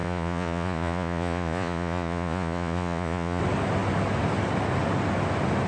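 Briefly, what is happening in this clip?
Jet airliner cabin noise in cruise: the steady low rumble and rushing air of engines and airflow heard from inside the cabin, even and unchanging.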